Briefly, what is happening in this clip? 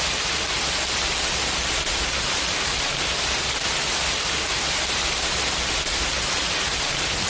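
Steady rain falling on wet pavement: an even hiss of many drops splashing, with a faint low rumble underneath.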